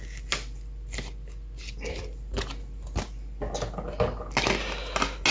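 Plastic 4K Blu-ray keep case being handled: scattered light plastic clicks and soft rustling of the paper cover insert and sleeve, with one sharper click about five seconds in as the case is opened and the disc taken off its hub.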